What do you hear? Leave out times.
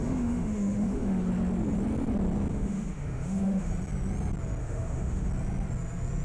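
FPV quadcopter's motors and propellers buzzing loudly, picked up by the onboard camera, with a wavering pitch that rises and falls continually with the throttle over the rush of air.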